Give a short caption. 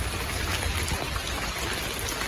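Steady rain falling, with many separate drop hits ticking through it and a low rumble underneath.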